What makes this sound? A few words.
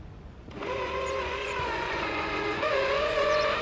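drill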